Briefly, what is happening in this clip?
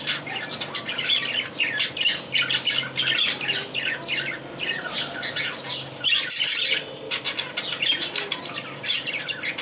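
Several caged budgerigars chattering.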